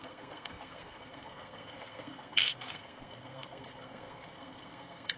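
Hands cleaning small sea snails over a stainless steel bowl: scattered light clicks of shell, with a louder short clatter of shell against the steel bowl about two and a half seconds in and one sharp click near the end.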